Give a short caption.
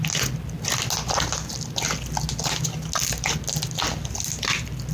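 Blue slime being kneaded, squeezed and stretched by hand as soft white clay is worked into it to make butter slime.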